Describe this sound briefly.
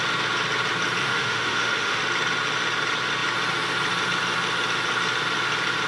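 Metal lathe running steadily, its spindle turning half-inch bar stock while it is cut down to 0.400 inch for a model steam engine piston. It makes an even hum with several steady whining tones that does not change.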